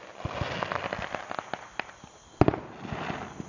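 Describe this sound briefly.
Fireworks display: a rapid, irregular series of bangs and pops with patches of crackling.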